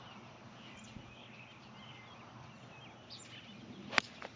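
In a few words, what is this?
golf club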